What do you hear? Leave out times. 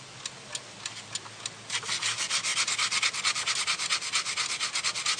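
A small freshly zinc-plated screw rubbed by hand against a small abrasive polishing disc, dry with no polishing paste, to clean up the plating. It is a scratchy rubbing in quick, even strokes.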